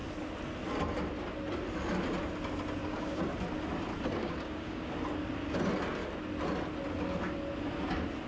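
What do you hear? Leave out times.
A JCB tracked excavator's diesel engine running steadily under load with a constant hum. Frequent knocks and clatters come from the steel bucket scraping down an earth cliff face and from dirt and stones tumbling down.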